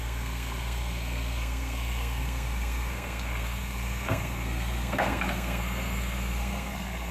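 Diesel engine of a SANY SY215C hydraulic excavator running steadily as it works its boom and bucket through wet mud, with two short knocks near the middle.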